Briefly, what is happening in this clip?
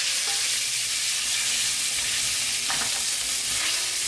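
Bone-in ribeye steak sizzling hard in oil and melting butter in a frying pan, a steady frying hiss. Tongs and a basting spoon tap and scrape against the pan now and then as the steak is turned and basted.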